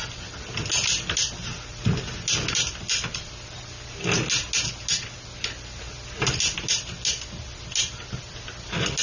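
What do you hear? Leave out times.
Clusters of quick plastic clicks and rattles from a toy forklift being moved by hand, coming in irregular bursts of several clicks.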